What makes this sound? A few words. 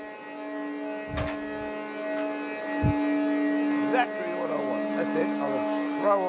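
thickness planer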